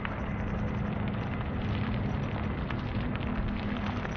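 Airbus A340-300 airliner's four CFM56 jet engines running up at take-off thrust at the start of the take-off roll, heard from a distance as a steady rumble with a constant low hum.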